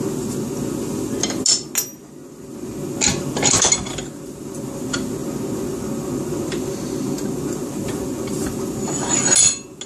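Hand filing on a rifle trigger plate clamped in a bench vise: a steady low rasp that pauses briefly twice, broken by sharp metallic clinks of steel tools knocking the vise and being set down, the loudest near the end.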